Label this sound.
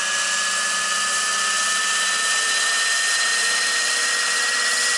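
RC helicopter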